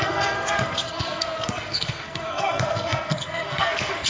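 A basketball dribbled on a hardwood court: a string of uneven bounces as the ball is pushed up the floor and into a drive, with players' voices faint behind.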